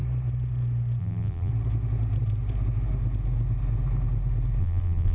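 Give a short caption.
Big Bear Choppers Titanium chopper's V-twin engine running loud and heavy under way at road speed.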